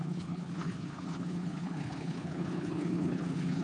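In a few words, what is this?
motor vehicle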